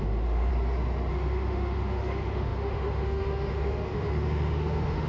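Volvo B10M-50 bus's diesel engine heard from inside the saloon: a deep drone that gets suddenly louder about a third of half a second in, then runs on steady and loud.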